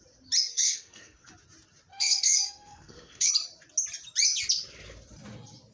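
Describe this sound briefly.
Small cage birds in an aviary chirping.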